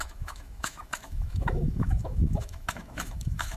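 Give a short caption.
Chickens pecking corn from hanging plastic-bottle feeders: irregular quick clicks and taps of beaks on the plastic and grain, over a low rumble.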